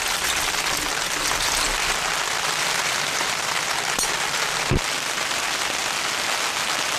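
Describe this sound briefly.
Heavy rain falling steadily on a tarp shelter.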